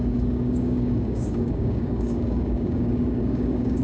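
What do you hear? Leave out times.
Car cabin noise while driving: a steady low rumble of engine and tyres on the road.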